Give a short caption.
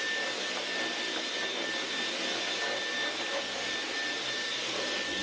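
Dyson cordless stick vacuum running steadily, a rushing noise with a thin, high, level whine over it.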